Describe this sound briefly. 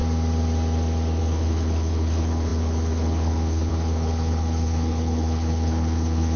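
Cessna 172S's four-cylinder Lycoming IO-360 engine and two-blade propeller droning steadily, heard from inside the cabin, as the plane climbs out after takeoff.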